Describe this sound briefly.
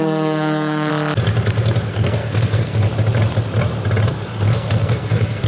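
Gasoline radial engine of a large RC model of the Gilmore Red Lion racer in flight, its pitch sweeping down and up as the plane passes and turns.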